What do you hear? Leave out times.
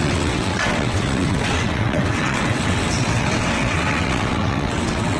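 Steady low background rumble, like traffic or machinery at a building site, with a few knocks.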